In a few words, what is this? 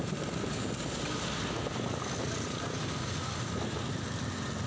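motorcycle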